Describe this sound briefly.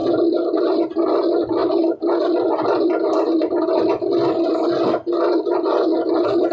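Corrugated board pasting machine running with a steady drone.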